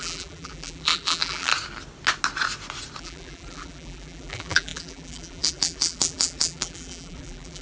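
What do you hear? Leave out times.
Sharp plastic clicks and taps from handling a small pink plastic toy perfume bottle.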